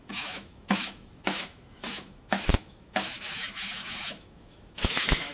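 Brisk rubbing strokes by hand across a gritty surface, about two a second, with one sharp knock about two and a half seconds in and a few longer strokes after it.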